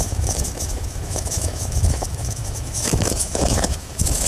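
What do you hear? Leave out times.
Wind rumbling on the microphone of a camera mounted on a moving bicycle.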